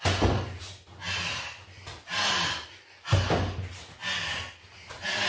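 Two heavy thuds about three seconds apart, from a man jumping onto foam floor mats and kicking a free-standing punch bag in a push-up, jump-forward, kick, jump-back drill. Hard, voiced breaths come between the thuds.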